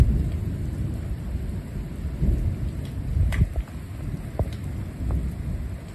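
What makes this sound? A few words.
thunder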